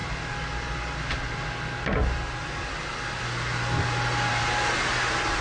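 Built-in cabin cupboard door knocking shut about two seconds in, after a couple of light clicks, over a steady low ventilation hum.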